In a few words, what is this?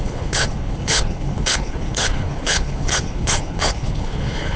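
nail file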